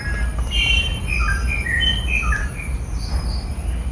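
Birds chirping outdoors, many short separate calls, over a steady faint high-pitched insect drone.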